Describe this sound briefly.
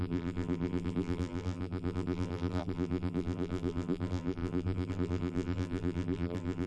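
Small engine of an outrigger fishing boat running steadily, a fast, even chug that does not change through the whole stretch.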